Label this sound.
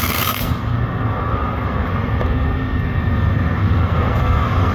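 MIG welder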